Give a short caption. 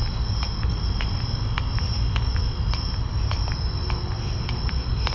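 Crickets trilling in one steady high-pitched tone, over a low steady rumble, with scattered faint clicks.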